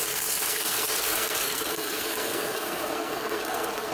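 Cooked chickpeas and their cooking water being poured into a hot frying pan of onion-tomato masala: a steady rush of liquid splashing into the pan.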